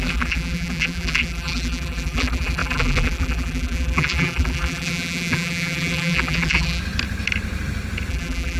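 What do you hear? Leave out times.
Quad bike (ATV) engine running at low revs on a rough forest trail, its pitch rising and falling with the throttle. Frequent sharp clicks and knocks run through it.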